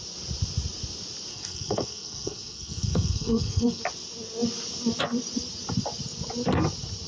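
A plastic beehive lid being set back on the hive, knocking into place a little past halfway and again, loudest, near the end. Honeybees buzz briefly over a steady high drone of insects.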